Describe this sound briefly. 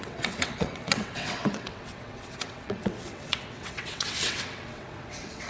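Irregular light clicks, taps and rubbing as parts and a small hand tool are handled on a Honda CRF450R's carburetor and fuel tank.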